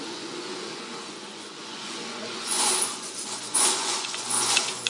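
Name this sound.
handling noise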